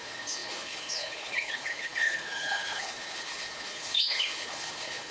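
Small caged songbird chirping and calling in scattered short whistled notes, with a quick run of notes and a longer held note about two seconds in, and its loudest chirp about four seconds in.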